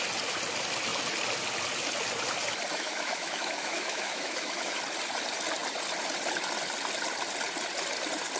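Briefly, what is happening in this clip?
Shallow mountain stream running over rocks: a steady rush and trickle of water.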